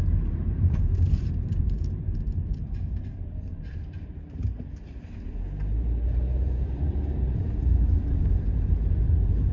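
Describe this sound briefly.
Low road and engine rumble heard inside a car driving slowly.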